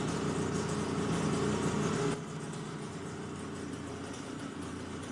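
Single-cylinder two-stroke engine of a freshly restored 1974 ČZ 175 Trail motorcycle idling steadily. It becomes a little quieter about two seconds in.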